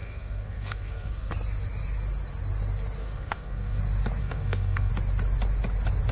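Steady, high insect chorus, with a kitchen knife clicking as it cuts through raw jackfruit; a few scattered clicks at first, then quicker, several a second, from a little past halfway.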